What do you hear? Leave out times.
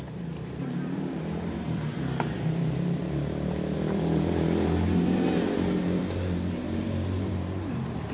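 A motor vehicle engine runs in the background.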